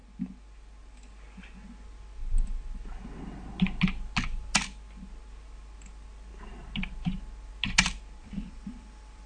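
Irregular keystrokes on a computer keyboard as numbers are typed in, with a few sharper clicks about four and a half and seven and a half seconds in.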